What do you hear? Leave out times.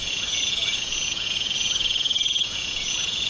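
Insects calling.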